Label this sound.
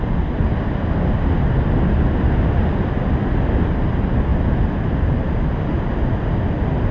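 wind noise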